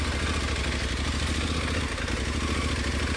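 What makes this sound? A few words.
motorcycle engine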